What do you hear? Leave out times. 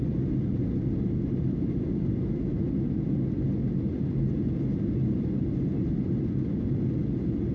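Steady cabin noise of a jet airliner in flight, heard from a window seat: a constant low rush of engines and airflow, with a faint steady whine above it, while the plane descends on approach.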